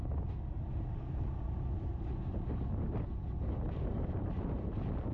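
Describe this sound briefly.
Motorcycle running steadily on the move, with heavy wind rumble on the microphone and occasional short knocks.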